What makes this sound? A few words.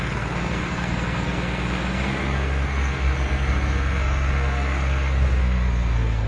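tractor engine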